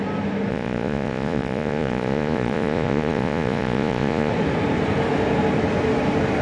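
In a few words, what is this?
freight train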